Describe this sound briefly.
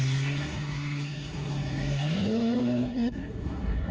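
Car engine revved hard, its pitch rising and falling over and over as the car is driven around a cone course.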